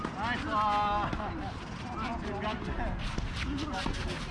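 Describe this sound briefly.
Tennis balls struck by rackets in a doubles point.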